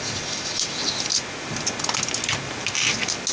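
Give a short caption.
Scattered faint clicks and light scrapes of the points of a pair of steel dividers touching a camera lens's metal retaining ring and barrel as the lens is handled, over a steady low hiss.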